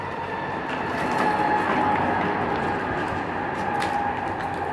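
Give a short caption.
Plastic bag and cardboard packaging rustling and crinkling as a boxed computer keyboard is unpacked.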